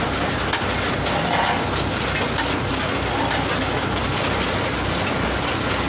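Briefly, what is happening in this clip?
Orange grading and sizing machine running: a steady clatter and rattle of its rollers and chain with oranges rolling down the sizing chutes, over a steady low hum.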